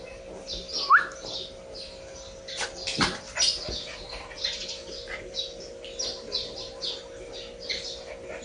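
Small birds chirping over and over in short high notes, with one short, loud rising squeak about a second in, over a faint steady hum.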